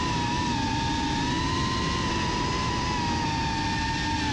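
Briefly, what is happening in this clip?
GEPRC FPV quadcopter's brushless motors and propellers whining, heard from the GoPro on board, over a steady rush of prop wash and wind.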